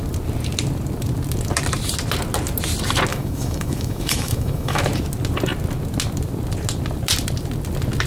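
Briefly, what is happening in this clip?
Burning firewood crackling: irregular pops and snaps over a steady low rumble.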